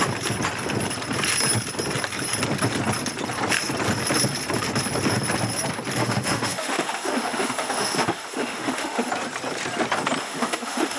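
Hooves of a harness horse clip-clopping on grass as it pulls a horse-drawn cart, mixed with the steady rattle of the moving vehicle.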